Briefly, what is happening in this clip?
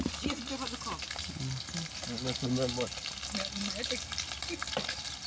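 Steady crackling sizzle of food frying in hot oil. A few short wordless vocal sounds come through it.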